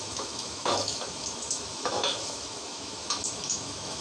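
Bottle-gourd kofte batter frying in a little oil in an appe pan, with a steady sizzle. A steel spoon scrapes and clicks against the pan several times as the kofte are turned over, most sharply about one second and two seconds in.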